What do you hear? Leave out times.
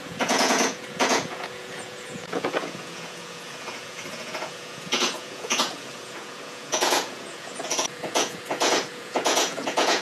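Handheld ribbed metal roller rolled in strokes through wet white glue on a wooden board, each stroke a short rapid rattling clatter.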